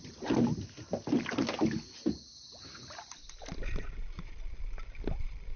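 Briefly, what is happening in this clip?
Water splashing and knocking irregularly at the side of a small boat.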